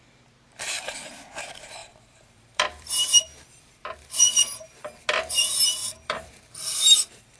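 A belt pulley on a Toro Z Master zero-turn mower's PTO drive, turned by hand in about five short goes, each giving a dry grinding rasp with a faint squeal. The sound points to the failed PTO clutch.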